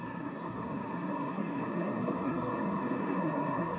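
Steady arena crowd noise during a hockey fight, heard through a television speaker.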